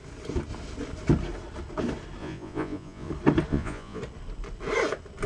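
Hands handling a zippered hard-shell headphone case: scattered small clicks, knocks and rubbing, with a short rasp a little past four and a half seconds in and a couple of low thumps near the end.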